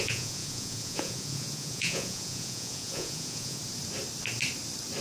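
TV remote control buttons clicking: about six short, sharp clicks, spread out, a pair near the start, one about two seconds in and three near the end, with little else in between.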